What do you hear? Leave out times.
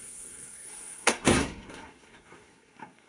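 A house's front entry door being opened and shut.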